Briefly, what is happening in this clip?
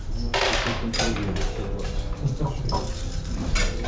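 Scattered light clacks and clatter of hard objects.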